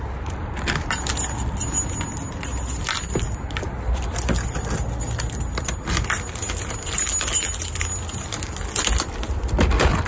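A bunch of keys jangling, with scattered clicks and rattles, as the lock of a glazed garden door is worked open.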